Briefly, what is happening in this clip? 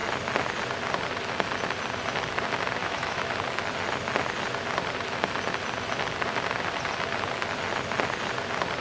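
Steady rain falling onto a concrete wall, a dense, even patter of drops splashing with many small individual drop impacts.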